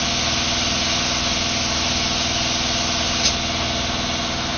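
Paint sprayer applying primer: a steady spray hiss over the sprayer's motor hum. The hiss eases about three and a half seconds in while the motor keeps running.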